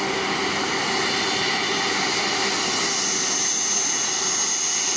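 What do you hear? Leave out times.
An Airbus A330's twin jet engines whine at taxi power as the airliner rolls past. Several steady tones run through the whine.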